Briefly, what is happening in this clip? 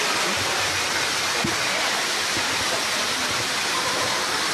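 Steady rushing hiss of running water.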